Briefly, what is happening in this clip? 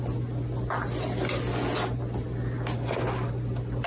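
A cotton potholder loop being drawn through the warp of a potholder loom with a long metal weaving hook: faint scattered clicks and rustling.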